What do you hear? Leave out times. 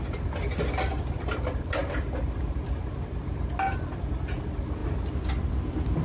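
Scattered clinks and knocks of cooking utensils and kitchen gear being handled, some with a brief metallic ring, over a steady low rumble.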